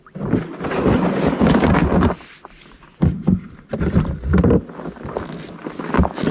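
Sounds from a canoe: after a moment of silence, a couple of seconds of swishing, then a string of sharp knocks against the hull, the loudest about three seconds in.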